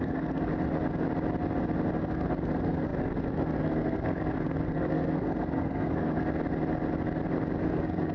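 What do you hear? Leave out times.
Powered parachute's engine and propeller running steadily at cruise power in level flight, heard close up from the aircraft's frame; the pitch holds constant throughout.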